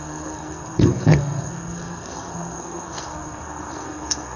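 Insects chirring steadily at a high pitch, with two sharp knocks close together about a second in.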